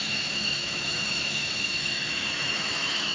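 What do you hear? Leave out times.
Turbine aircraft engines running at idle: a loud, steady high-pitched whine.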